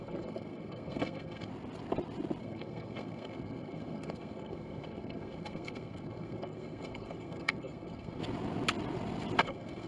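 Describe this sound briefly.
Scattered clicks and knocks of metal bar clamps and hand tools being handled while the inner rim of a grand piano is glued and clamped, over steady background noise.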